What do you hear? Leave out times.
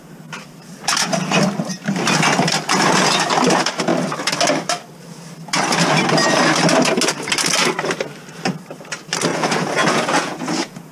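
Metal wire shelving racks and other scrap metal clanking and rattling as they are dropped and shifted into a plastic tub.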